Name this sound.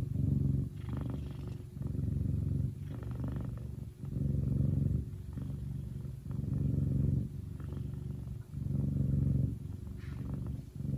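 cat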